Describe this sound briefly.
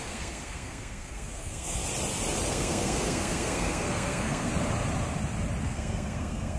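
Sea surf washing onto a sandy beach, with wind buffeting the microphone.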